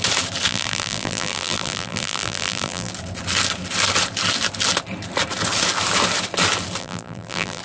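Clear plastic bag crinkling and rustling in the hands as a mousepad is slid out of it, in quick irregular bursts.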